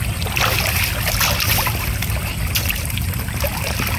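Muddy floodwater in a rice field trickling and splashing past a woven bamboo fish trap, with a few sharp clicks as the trap is handled in the water.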